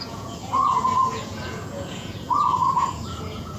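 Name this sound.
bird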